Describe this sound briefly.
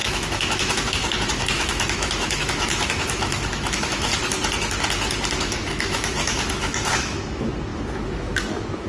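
A few separate clinks and knocks.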